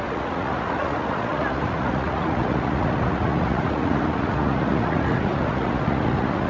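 Steady rushing noise of surf and wind along the shore, with no distinct calls or knocks.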